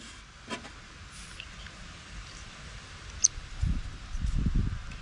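Small clicks and light squeaks from a small priming petcock being handled and worked with the fingers, starting with a sharp click. About four seconds in, a low irregular rumble comes in.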